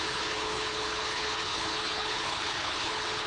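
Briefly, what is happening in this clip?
Porsche 911 running on a chassis dynamometer at a steady speed: a loud, even drone and rush of air with a held tone, neither revving up nor dropping.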